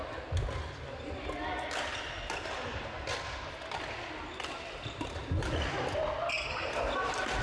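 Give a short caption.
Badminton rackets striking shuttlecocks on several courts at once, sharp pops at irregular intervals in a large gymnasium, over a background of players' voices.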